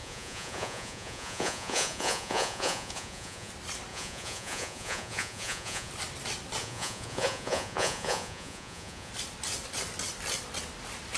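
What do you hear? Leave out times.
Hand tool scraping and rubbing wet premix concrete against the mold and frame rails.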